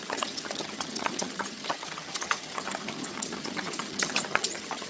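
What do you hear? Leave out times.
Steady rain falling, with the sharp ticks of many individual drops striking surfaces close by.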